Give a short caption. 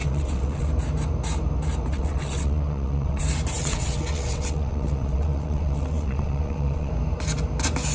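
Fingers folding and rolling a thin egg roll wrapper on a foam plate: soft rubbing and rustling in short, irregular bursts over a steady low hum.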